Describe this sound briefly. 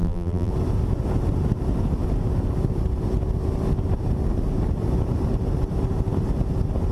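Bass boat's outboard motor running steadily under way, with wind buffeting the microphone.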